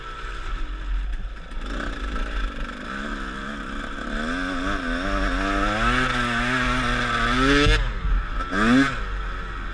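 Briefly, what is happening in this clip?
150cc off-road dirt bike engine being ridden hard, revving up and dropping off again and again through the gears. Several sharp knocks cut through.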